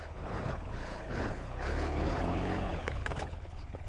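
Motorcycle engine running under load, its pitch rising and falling as it revs, with a few sharp clicks about three seconds in.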